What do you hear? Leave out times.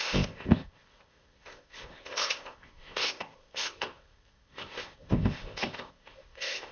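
Hand tool working a screw in a car's plastic undertray.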